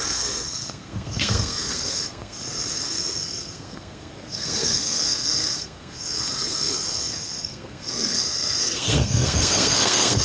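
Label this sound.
breathing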